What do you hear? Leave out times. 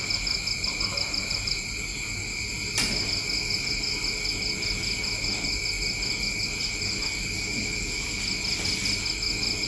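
Crickets chirping in a steady, fast-pulsing trill.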